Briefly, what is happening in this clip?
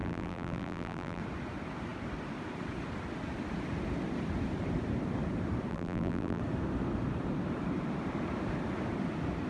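Ocean surf breaking on a beach: a steady rush of waves that swells a little at times.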